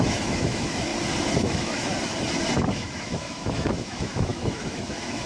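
Heritage passenger carriage of a steam-hauled train running along the line, heard from inside: a steady rumble of wheels on rail with rushing air noise. The high rushing hiss eases about two and a half seconds in.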